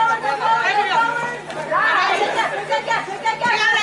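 Indistinct chatter: several voices talking and calling over one another, with a faint steady low hum beneath.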